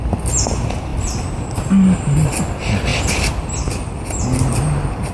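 Short, high, falling bird chirps repeating over quiet outdoor background noise, with a few faint clicks and knocks from a bow drill set being fitted together by hand.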